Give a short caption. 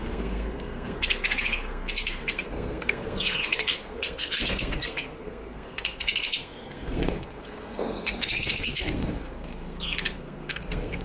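Caged budgerigars chirping and squawking in short, irregular high-pitched bursts, with wings flapping as they move about the wire cage.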